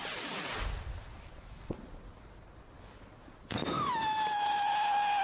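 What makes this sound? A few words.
firework rocket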